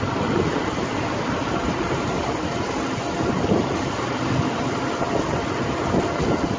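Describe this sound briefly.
Riding noise inside a moving enclosed electric tricycle: the cabin rattles and rumbles over a wet road with wind noise, under a faint steady whine.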